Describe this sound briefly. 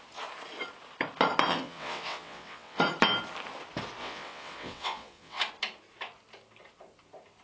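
Cast iron parts of a Vermont Castings wood stove clanking and knocking as they are handled and fitted back together.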